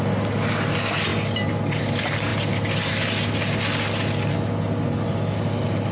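A paper napkin rubbing and rustling against the rim of a ceramic soup bowl as drips are wiped off, in several soft strokes over a steady low hum.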